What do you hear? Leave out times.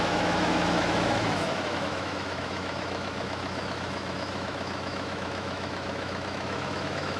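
Branson 4720 compact tractor's diesel engine running steadily as the tractor drives across the yard.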